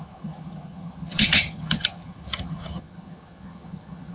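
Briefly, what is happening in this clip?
Wire cutters and wire strippers cutting and stripping solid 22-gauge hookup wire.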